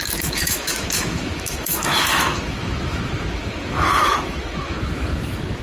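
Small metallic clicks of climbing gear on the harness as the climber moves, then two short, forceful exhalations from the climber straining on the wall, about two and four seconds in.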